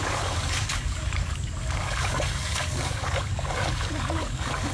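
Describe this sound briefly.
Trickling water and small irregular splashes, over a steady low rumble.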